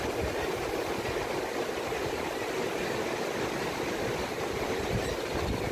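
Gulf surf washing onto the beach as a steady hiss, with wind rumbling unevenly on the microphone.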